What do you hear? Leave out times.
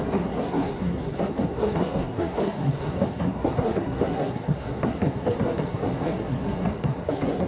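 Series E353 limited express electric train pulling into the station alongside the platform, its wheels clicking in quick, dense runs over the rail joints.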